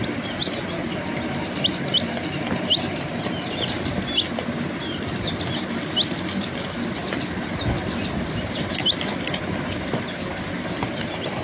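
Chicks peeping: short, high chirps, a dozen or so at irregular intervals, over a steady low background noise.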